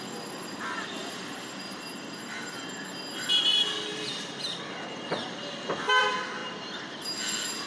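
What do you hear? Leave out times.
Steady traffic background with several brief vehicle horn toots.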